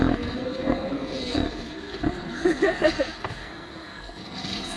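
A drawn-out, moaning voice-like sound that rises and then falls in pitch over about two seconds, followed by brief muttering.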